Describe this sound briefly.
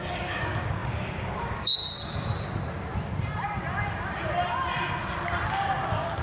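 Basketball game sounds in a gym: a basketball bouncing on the hardwood floor and shoes striking and squeaking on the court under spectators' voices.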